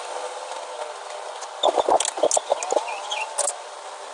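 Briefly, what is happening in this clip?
Small hand screwdriver and fingers working at a PVC pipe: short, irregular clusters of scraping and clicking.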